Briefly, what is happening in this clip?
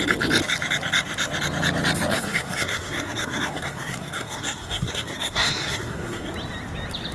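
French bulldog panting fast and hard after running.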